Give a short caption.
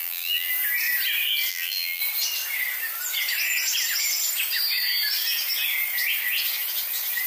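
Several birds chirping and calling continuously, a dense chorus of short, high, overlapping calls and trills.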